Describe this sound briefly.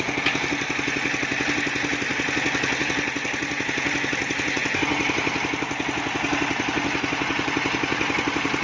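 Engine-driven mobile circular saw bench running steadily with a constant hum.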